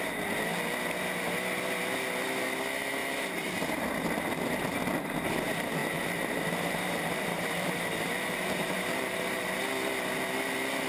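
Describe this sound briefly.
Dirt-track USMTS Modified race car's V8 engine heard from inside the car at racing speed, its pitch rising and falling over and over as the driver throttles on and off around the oval. A steady high whine runs under it.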